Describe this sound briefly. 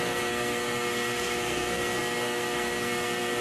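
A steady hum made of several constant tones, with a few faint sharp ticks scattered through it.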